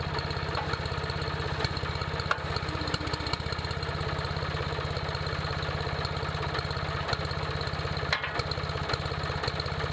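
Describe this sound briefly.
Case tractor engine idling steadily, with an occasional brief metal clank.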